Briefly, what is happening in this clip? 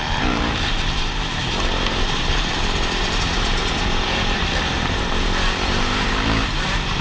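Dirt bike engines running and revving, rising and falling in pitch, with a constant rush of wind over the microphone.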